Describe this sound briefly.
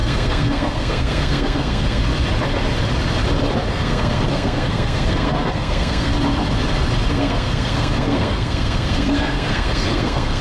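Taiwan Railways EMU300 electric multiple unit running at speed, heard from its vestibule: a steady loud rumble of wheels and running gear, with wheels clattering over rail joints.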